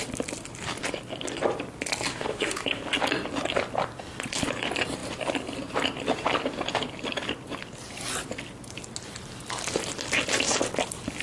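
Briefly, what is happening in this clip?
Close-miked mukbang eating sounds: a person biting into a large burrito and chewing it, with many crisp crunches and clicks.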